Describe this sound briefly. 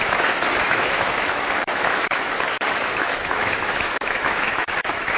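Lecture audience applauding steadily.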